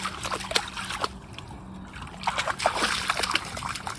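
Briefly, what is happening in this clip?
A golden retriever splashing through a shallow puddle.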